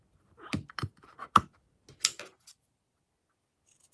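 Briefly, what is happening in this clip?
Scattered short snips and clicks as a slime-filled rubber balloon is handled and cut open, likely with scissors.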